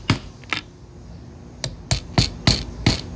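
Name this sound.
hammer tapping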